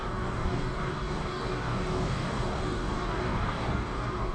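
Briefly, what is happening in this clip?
Steady wind rush and road noise from riding a fat-tire e-bike along a street.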